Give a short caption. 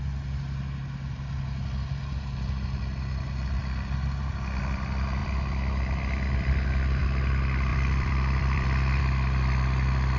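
John Deere 7810 tractor's six-cylinder diesel engine running steadily while pulling a Kuhn Maxima planter.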